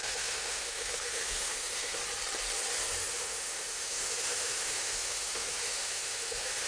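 Wood pigeons and smoked bacon lardons sizzling steadily in hot olive oil in a cocotte, browning, with a wooden spatula stirring and turning the birds in the pot.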